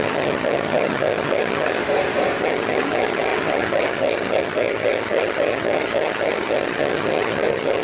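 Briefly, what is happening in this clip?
Electric model trains running on the layout's track.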